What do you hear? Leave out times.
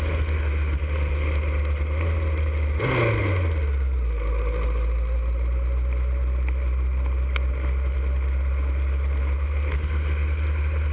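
Onboard sound of a Triumph Speed Triple's three-cylinder engine at track speed, its pitch rising and falling with the throttle over wind noise.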